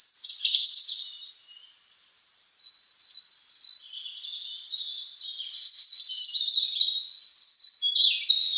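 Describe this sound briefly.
Several birds singing at once: a busy mix of high chirps, rapid trills and warbling phrases, with a thin steady high tone running underneath. All of it is high-pitched, with no low sound at all.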